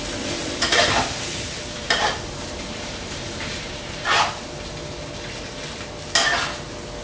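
Spiced chicken frying in oil in a pan over a low gas flame, with a steady sizzle, while it is stirred with four short scraping strokes a second or two apart.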